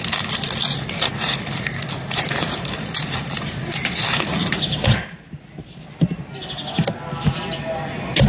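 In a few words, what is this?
knife chopping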